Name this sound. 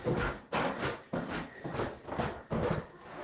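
floor squeegee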